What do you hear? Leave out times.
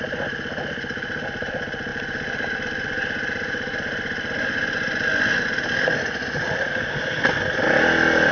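Dirt bike engine running along a rocky single-track trail, the revs rising and falling again and again as the rider works the throttle over rocks and turns.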